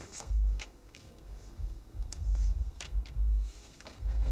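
Tarot cards being handled: scattered light clicks and snaps of card stock, with dull low thumps against the table.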